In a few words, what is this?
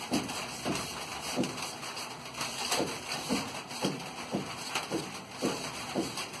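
rubbing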